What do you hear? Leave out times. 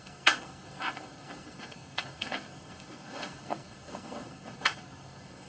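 Irregular small plastic clicks and taps of Lego Technic pieces being handled and pushed onto an axle.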